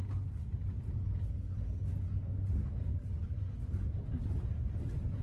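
Steady low rumble of a moving passenger train, heard from inside the carriage.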